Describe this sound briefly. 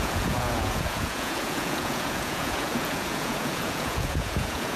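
Small mountain stream running over rocks: a steady rush of water.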